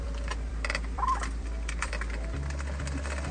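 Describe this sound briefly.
Scattered light clicks and taps of hand tools working on the bolts of a Ducati 848's air intake tubes, over a steady low hum.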